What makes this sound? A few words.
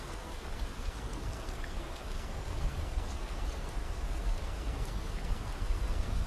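rain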